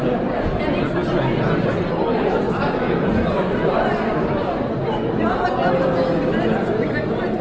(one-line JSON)
{"title": "essen, lichtburg theatre", "date": "2011-06-08 23:39:00", "description": "Im Foyer des traditionellem Kinos, welches in diesem Moment gefüllt ist mit Besuchern, die an einer Photo Wettbewerbs Vernissage teilnehmen.\nInside the foyer of the traditional cinema. Here crowded with visitors of a photo contest vernissage.\nProjekt - Stadtklang//: Hörorte - topographic field recordings and social ambiences", "latitude": "51.45", "longitude": "7.01", "altitude": "87", "timezone": "Europe/Berlin"}